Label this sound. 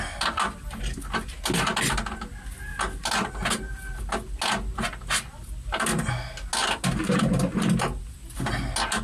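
clicks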